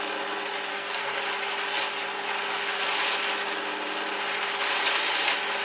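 Bench drill press motor running with a steady hum while a hole saw cuts into a wooden block, scoring a centering mark. The rasp of the teeth in the wood grows in spells, about two, three and five seconds in.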